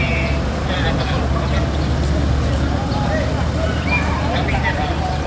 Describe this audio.
Soundscapes > Urban
Camp John Hay - General Ambience
This audio recording is included in the Camp John Hay Sounds Collection for the General Ambience Series pack. This recording, which immerses listeners in an authentic and richly textured soundscape, was done at Camp John Hay, a historic, pine-forested former U.S. Military Base in Baguio, Philippines, which has now been converted into a popular mixed-use tourist destination. The recording was made with a cellphone and it caught all the elements of nature and humans present at the site, such as the gentle rustling of pine needles swaying with the wind, birds calling from afar, visitors walking on gravel pathways, conversations being discreetly carried out, leaves flapping from time to time, and the quiet atmosphere of a high-up forested environment. These recordings create a very lifelike atmosphere that is very wide in usage from teaching to artistic work, and even in the background to just relaxing.
ambience, atmospheric, audio, background, cinematic, design, destination, environment, environmental, forest, game, location, mixed-use, mobile, natural, nature, pine, quiet, recording, scenic, site, sound, sounds, tourist, trees